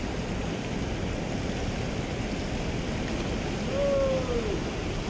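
Rushing stream water, a steady wash of noise. About three and a half seconds in there is a short, faint falling tone.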